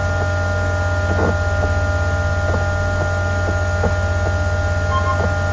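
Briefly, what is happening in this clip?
Steady low electrical hum, with several fainter steady higher tones above it and scattered faint ticks.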